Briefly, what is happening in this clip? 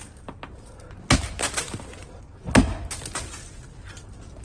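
Axe chopping into a standing tree trunk.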